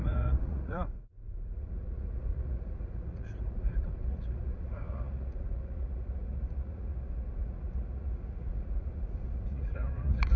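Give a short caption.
Steady low road and engine rumble inside a moving car's cabin.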